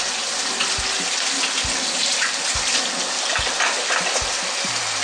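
Pot of pasta water at a rolling boil, with chicken sizzling as it fries in a pan alongside. Soft low thuds come about once a second under the hiss.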